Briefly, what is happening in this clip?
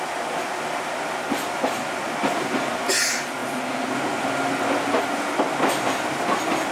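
Running noise of an Enshu Railway 1000 series electric train heard inside the car at the gangway.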